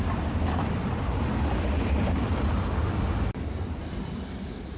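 Outdoor street noise: a steady low rumble with hiss, which drops abruptly to a quieter background about three and a half seconds in.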